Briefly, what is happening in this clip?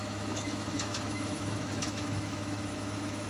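Diesel engines of a Komatsu PC200 excavator and a Canter dump truck running steadily while loading soil.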